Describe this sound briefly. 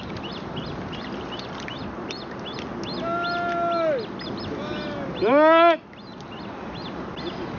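Steady wind and lapping-water noise.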